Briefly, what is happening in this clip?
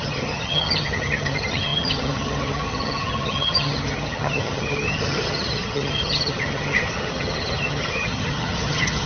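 Tropical forest ambience: insects trilling and birds giving many short chirps.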